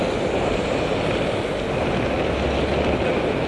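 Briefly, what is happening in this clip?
Wind rushing over a bicycle-mounted camera's microphone while riding, mixed with city traffic and tyre noise.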